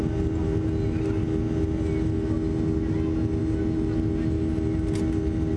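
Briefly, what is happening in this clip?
Steady cabin drone of a Boeing 737-400 in its climb-out, its CFM56-3 turbofan engines running at climb power, with a constant low hum over the rumble.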